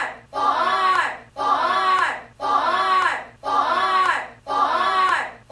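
Several voices shouting together in a short burst, repeated as an identical loop about once a second.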